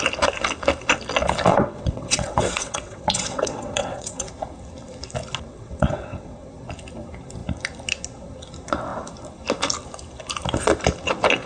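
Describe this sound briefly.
Close-miked chewing and wet mouth sounds of eating steamed yellow stingray, with chopsticks clicking as they pick meat off a wooden board.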